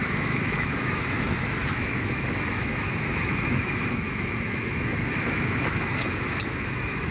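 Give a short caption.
Small motorcycle engine running steadily while riding over a rough dirt road, with occasional light clicks and rattles.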